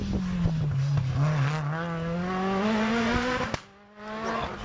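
Rally car's engine passing at stage speed: its note drops, then climbs steadily as the car accelerates away. The sound cuts off abruptly about four seconds in, and a steady engine note returns shortly after.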